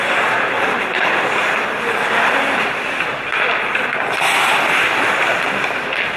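Ice hockey game in play: a steady hiss of skate blades scraping the ice, with a few sharp clacks of sticks and puck, one louder one about three seconds in, and a louder rush of scraping about four seconds in.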